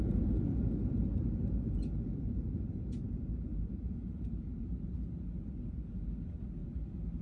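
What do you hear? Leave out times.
Cabin noise of a Boeing 737-800 with CFM56-7B engines rolling out on the runway after landing: a loud, steady rumble and roar.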